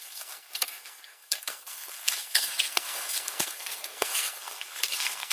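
Packed snow crunching and scraping as gloved hands dig out and press chunks of it, in a string of irregular crunches.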